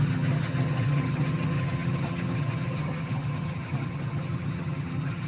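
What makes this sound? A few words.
outboard motor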